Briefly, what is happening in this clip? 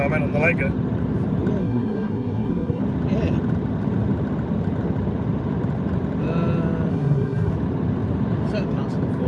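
Steady road and engine noise heard from inside a moving car's cabin.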